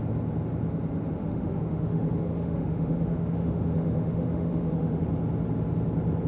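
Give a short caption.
Mercedes-Benz Intouro bus's diesel engine idling steadily while the bus stands at a stop.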